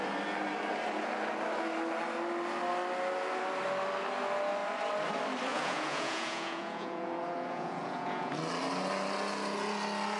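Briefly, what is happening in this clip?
Classic racing cars' engines running hard around a circuit. Several engine notes overlap, their pitch climbing and dropping over and over as the cars accelerate and lift.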